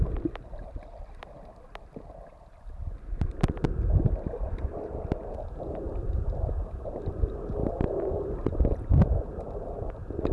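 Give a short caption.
Muffled water sound recorded underwater by the snorkeler's camera.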